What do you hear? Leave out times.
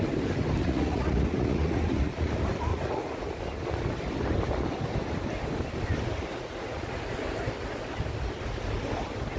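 Wind buffeting the microphone over the rush of sea water and waves.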